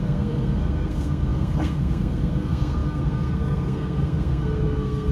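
SNCF Z 20900 double-deck electric suburban train under way, heard from on board: a steady low rumble of the running gear on the track with a faint steady whine above it.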